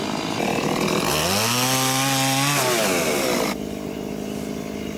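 Two-stroke chainsaw idling, then revved up for about a second and a half and let back down to idle. After an abrupt change a little past the middle, a steady idling engine drone carries on.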